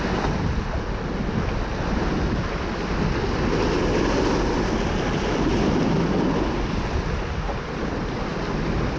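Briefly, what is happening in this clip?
Strong wind buffeting the microphone over sea waves surging against the pier rocks, the noise swelling and easing in a couple of long surges.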